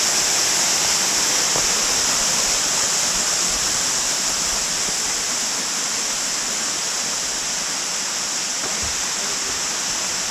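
Steady rush of a mountain stream and waterfalls, a constant even hiss that drops away abruptly near the end.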